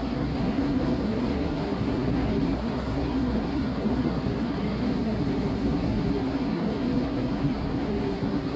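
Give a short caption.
Passenger train pulling slowly out along the platform: a steady rumble with a constant low hum, and a few faint, brief high clicks.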